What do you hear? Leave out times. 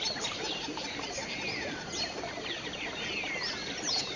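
A chorus of wild birds: many overlapping chirps and whistled calls that sweep up and down in pitch, over a steady high hiss.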